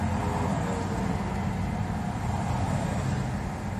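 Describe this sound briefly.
Road noise inside a moving car's cabin: a steady low rumble of engine and tyres at highway speed.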